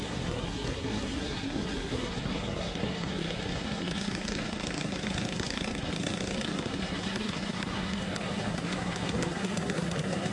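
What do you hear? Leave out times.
Racing go-kart engine running, heard from on board the kart. The pitch rises a few times early on.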